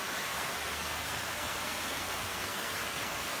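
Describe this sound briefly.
Otún River rapids: shallow water rushing steadily over rocks, an even, unbroken roar.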